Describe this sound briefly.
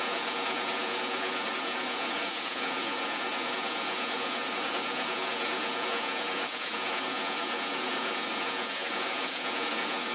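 Milling machine cutting a cold-rolled steel jaw blank with an end mill, under a steady hiss of coolant spray from the flexible nozzle and a faint steady machine hum.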